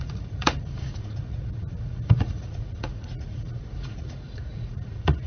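Sharp little plastic clicks and taps from a primer bottle's cap being worked open and the bottle handled: three louder clicks spread through, with fainter ticks between.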